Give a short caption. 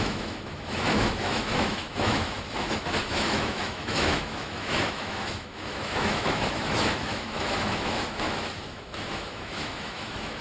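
Pop-up tent's fabric rustling and crumpling in an irregular run of swishes as the tent is twisted and folded down to pack it away.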